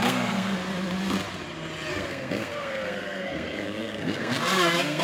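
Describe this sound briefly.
Dirt bike engines revving up and down over and over, the pitch climbing as the throttle opens and falling as it shuts, with stretches of steadier running in between.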